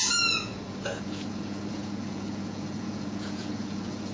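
Steady low hum of the room, with a brief high-pitched call at the very start that falls away within about half a second.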